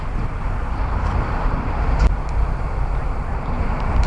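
Steady outdoor rumble of road traffic, with wind buffeting the microphone, swelling around the middle as a vehicle passes and with a short knock a little past two seconds in.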